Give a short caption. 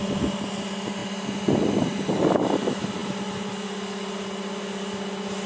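Truck-mounted crane's engine running steadily while holding a suspended load.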